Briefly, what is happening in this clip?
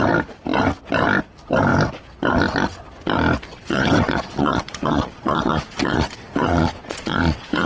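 Pig vocalising.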